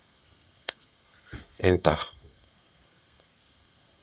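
A single sharp click a little under a second in, a finger tapping the phone's touchscreen as an address is entered; a fainter tick follows later.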